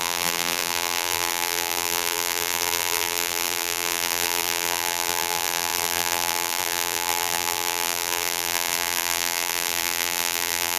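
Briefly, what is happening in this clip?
Handheld diamond chain saw cutting into a concrete wall: a steady, loud grinding whine.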